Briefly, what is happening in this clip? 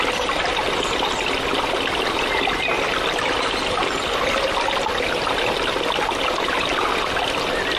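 Steady sound of running, trickling water, like a small stream.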